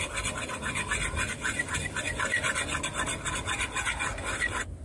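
A spoon stirring and scraping around a metal pot as curry powder fries in hot oil, in quick, even strokes about five or six a second. The strokes stop suddenly near the end.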